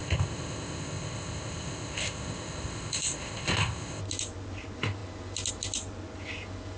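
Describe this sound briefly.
Computer mouse clicking: a dozen or more short, sharp clicks, many in quick pairs, scattered irregularly over a steady low hum.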